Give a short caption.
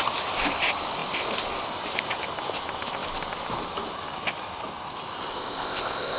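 Hornby model train locomotives running on their track, small electric motors whining with a thin high tone and wheels rattling on the rails, growing steadily louder as they are brought up to full power.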